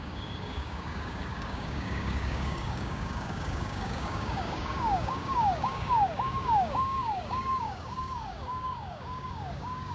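Steady road traffic running, and from about halfway through a vehicle siren sounds in quick repeating falling sweeps, about two a second.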